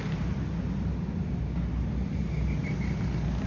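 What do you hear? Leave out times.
Go-karts running laps around an indoor track, with a steady low rumble throughout and a few brief squeals now and then.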